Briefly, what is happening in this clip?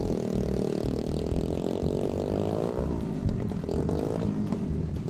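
Mini dirt bike engine running and revving as it rides along the street.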